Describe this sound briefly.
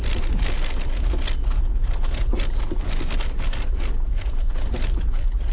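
Jeep driving slowly over a rough desert dirt track: a steady low rumble of engine and tyres, with frequent small knocks and rattles from the bumps.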